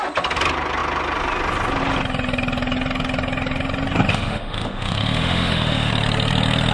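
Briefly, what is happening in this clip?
Tractor engine running steadily with a low drone.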